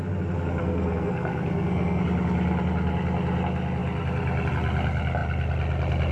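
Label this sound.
truck engine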